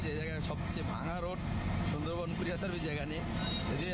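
Voices talking over the steady low running of an auto-rickshaw's engine, heard from inside its open cabin in traffic.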